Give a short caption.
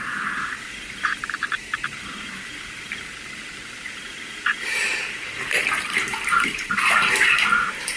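Bathtub water sloshing and splashing around shoe-clad feet moving under the surface.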